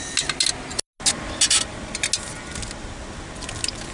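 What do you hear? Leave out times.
A screwdriver working metal snap fasteners off a steel truck tailgate.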